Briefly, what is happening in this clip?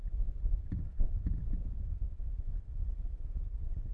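Paddling a plastic kayak: a steady low rumble of wind and water on the microphone.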